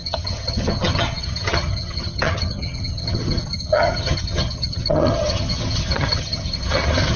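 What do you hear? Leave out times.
Insects trilling steadily, a high, rapidly pulsing buzz, with scattered knocks and rustles from someone climbing along a fence post through tall grass.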